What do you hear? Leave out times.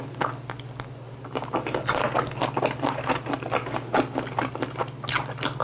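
Biting and chewing of crispy soy-glazed fried chicken wings: a steady run of small crunches from the fried coating.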